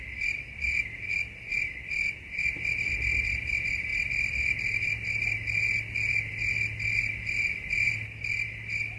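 A cricket chirping steadily at night, a high note pulsing about three times a second, over a faint low hum.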